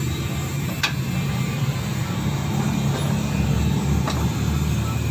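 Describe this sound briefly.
Mitsubishi Mirage engine idling steadily.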